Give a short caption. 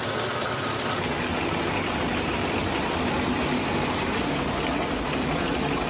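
Matchbox-making machinery running: a steady mechanical hum with a hiss.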